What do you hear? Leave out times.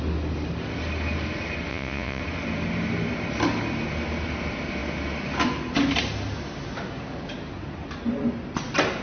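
Automatic placket setting machine with a Brother S-7300A single-needle direct-drive lockstitch head working through a cycle.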